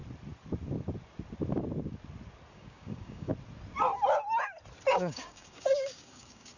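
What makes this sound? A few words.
dog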